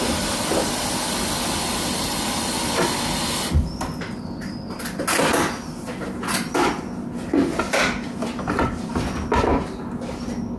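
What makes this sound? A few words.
water tap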